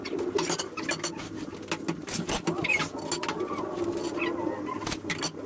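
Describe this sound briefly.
Repeated knocks, clacks and scrapes of 2x4 lumber being handled and laid across folding sawhorses.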